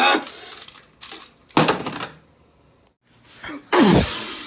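Beyblade spinning tops clattering in a plastic stadium, with one sharp knock about one and a half seconds in. Near the end comes a loud rush of noise with a falling tone.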